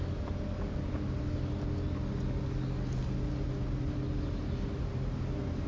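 A steady low mechanical hum with a few held tones, from an unseen motor running close by.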